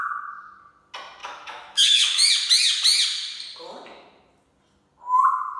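Parrot calls: a short, steady whistle, then a run of quick clicks and a burst of rapid high chirps. A lower falling note follows, and another whistle comes near the end.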